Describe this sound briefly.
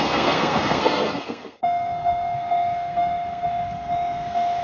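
Container freight wagons rolling past close by, their wheels clattering over the rail joints in a loud, steady rush.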